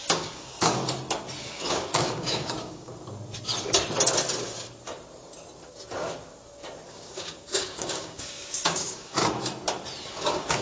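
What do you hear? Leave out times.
Automatic wire bending and welding machine working: repeated bursts of sharp metallic clicks and clacks from its moving parts, some with a low hum under them.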